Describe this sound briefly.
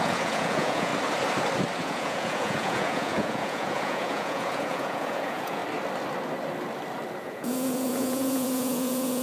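Ride-on live steam miniature Atlantic (4-4-2) locomotive running, heard from just behind it: a steady rush of exhaust and wheels clattering on the rails.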